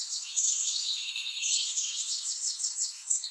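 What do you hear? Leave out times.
Songbirds singing.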